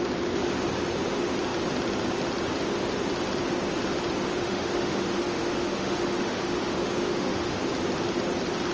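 Steady background hiss with a faint low hum and no distinct sounds: room tone.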